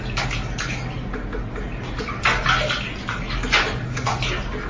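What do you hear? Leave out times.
Water splashing in a stainless-steel kitchen sink as a cat paws and steps about in it.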